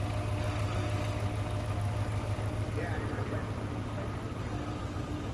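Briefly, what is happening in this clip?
Supercharged Ford F-150 engine idling steadily, heard close up at the open engine bay.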